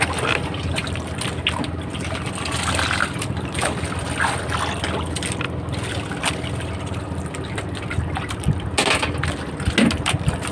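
Outrigger fishing boat trolling with its engine running low and steady, water sloshing and trickling against the hull as a handline is hauled in. Several sharp knocks sound in the last few seconds.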